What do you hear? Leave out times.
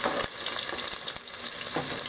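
Chopped onion sizzling steadily as it drops into a hot pot, with faint scraping as it slides off a plastic cutting board.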